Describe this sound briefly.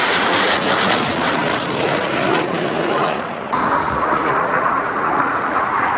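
Jet engines of Blue Angels F/A-18 Hornets flying past, a loud continuous noise whose pitch sweeps up and down as the jets pass.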